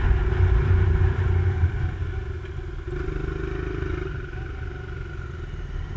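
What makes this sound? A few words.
motorcycle engine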